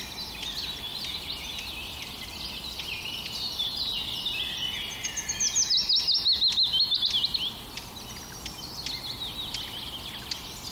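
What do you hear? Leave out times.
Songbirds chirping and singing.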